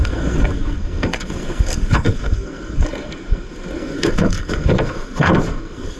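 Irregular light clicks and knocks against a kayak, with a few louder knocks about four and a half and five and a half seconds in.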